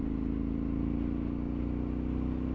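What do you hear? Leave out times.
Vehicle engine running steadily on the road, its pitch slowly rising and falling.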